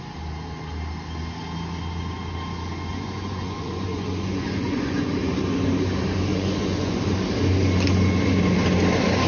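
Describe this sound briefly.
Great Western Railway Class 800 intercity train passing at a platform, its underfloor diesel engines humming under the rush of wheels on rail.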